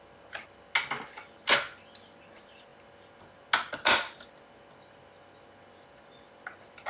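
Paper trimmer being handled: paper laid on the base and the clear cutting arm lowered over it, with a few soft taps and rustles and one sharp click about four seconds in.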